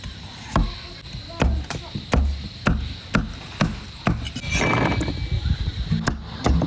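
Repeated chops of a heavy kitchen knife on a chopping board, irregular but about two a second, with a short rasping scrape about halfway through.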